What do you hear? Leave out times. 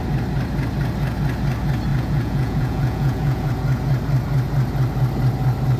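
Bangladesh Railway diesel locomotive's engine running as it pulls a passenger train out of the station.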